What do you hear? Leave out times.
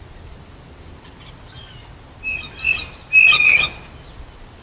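Blue jays calling.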